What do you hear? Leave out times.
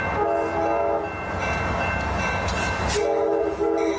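Amtrak diesel-hauled passenger train passing close at speed, its horn sounding several short blasts as the locomotive goes by, with the rumble and clack of the cars' wheels over the rails.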